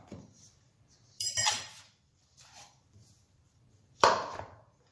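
Kitchen clatter: a ringing metallic clink about one and a half seconds in, then a single sharp knock near the end as the metal cake pan is handled on the stone counter.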